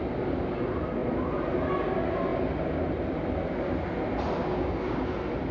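Steady low rumble of ice-arena background noise, with faint distant shouts from play at the far end of the rink and a faint sharp click about four and a half seconds in.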